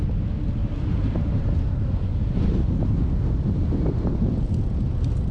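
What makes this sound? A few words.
wind noise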